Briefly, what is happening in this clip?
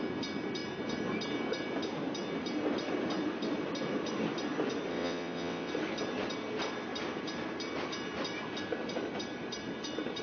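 Loaded flatcars of a freight train rolling past steadily, wheels rumbling on the rails.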